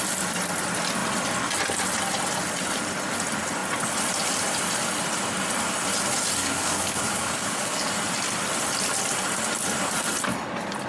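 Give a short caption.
Kitchen tap running into a stainless steel sink while a cutting board is scrubbed with a brush under the stream.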